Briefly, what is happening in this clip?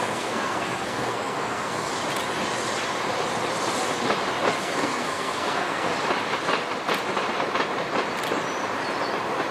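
Railway wheels clacking over rail joints and pointwork as the LMS Jubilee steam locomotive and its coaches roll through the station.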